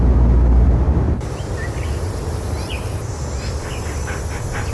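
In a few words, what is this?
birds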